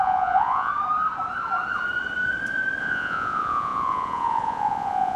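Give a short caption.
UK police vans' and car's sirens on an emergency run.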